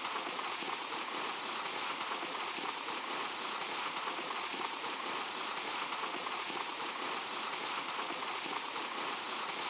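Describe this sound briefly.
Sand trickling in a steady, even hiss that does not change.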